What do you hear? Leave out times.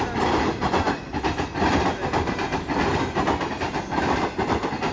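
Freight train of covered coil steel cars rolling past close by: a steady loud rumble with steel wheels clacking on the rails.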